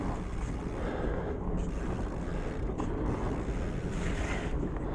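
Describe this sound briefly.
Steady riding noise on a muddy trail: wind buffeting the camera microphone as a low rumble, with tyre and rattle noise underneath.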